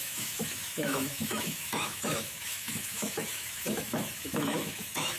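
A slotted steel spatula stirs and scrapes onions, tomatoes and green chilli sautéing in oil in a metal kadai, with irregular metal-on-pan scrapes and taps over a light sizzle.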